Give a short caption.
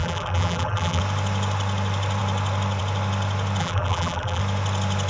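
White 2-135 Field Boss tractor's Perkins V8 diesel engine running steadily at low speed with an even, regular throb as the tractor moves slowly.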